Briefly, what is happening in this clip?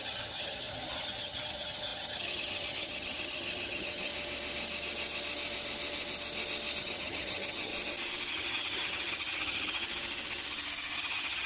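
Belt grinder running with a steel knife blade and its micarta handle held against the sanding belt.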